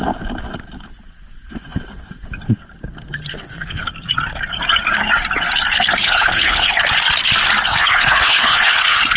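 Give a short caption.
Underwater sound picked up by a diver's camera: scattered low knocks and thumps of hands working on the seabed.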